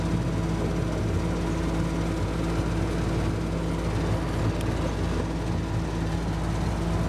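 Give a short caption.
Steady engine drone and rolling rumble of an open-sided tourist train under way, heard from inside its car, with a low hum that holds one pitch.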